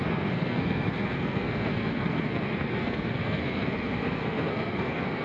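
Heavy shorebreak surf: large waves breaking and churning whitewater, a steady loud rushing noise with no separate crash standing out.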